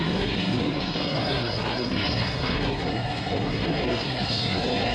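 Covered bogie freight wagons rolling past on the track, their steel wheels rumbling over the rail with a thin, steady squeal. A single knock comes about two seconds in.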